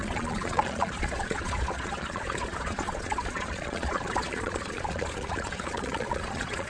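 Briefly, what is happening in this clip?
Ocean surf washing steadily against a rocky shore, with wind buffeting the microphone as a low, uneven rumble underneath.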